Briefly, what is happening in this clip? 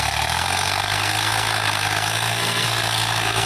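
New Holland TT55 tractor's diesel engine running steadily under load as it pulls a tine cultivator through dry soil.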